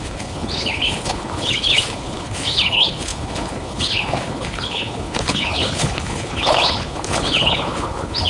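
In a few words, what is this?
bird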